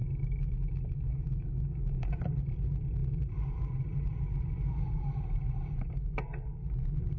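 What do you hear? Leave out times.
Steady low rumble of wind buffeting and road vibration on a riding cyclist's camera, with city car traffic around, broken by a few sharp knocks as the bike goes over bumps.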